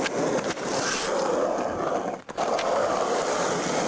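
Skateboard wheels rolling steadily over asphalt, with a few light clicks along the way.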